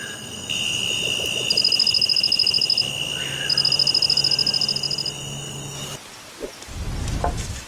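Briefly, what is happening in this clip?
Night forest chorus of insects: several steady high-pitched trills.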